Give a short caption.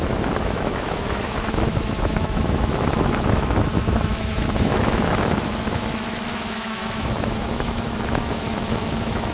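Camera drone's electric motors and propellers whirring steadily, a buzzing hum whose pitch wavers a little as the drone manoeuvres, with wind buffeting the microphone.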